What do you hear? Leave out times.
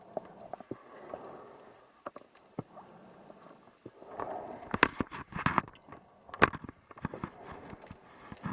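Scuba diver breathing underwater through a regulator.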